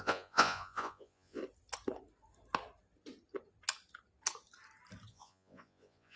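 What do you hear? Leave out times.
A person chewing and crunching hard pieces of baked, dried clay.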